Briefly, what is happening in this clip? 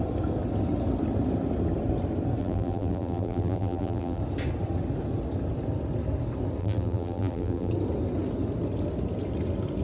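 Gas burner of a portable mini glass furnace firing with a steady, low rushing noise, with a few faint clicks over it.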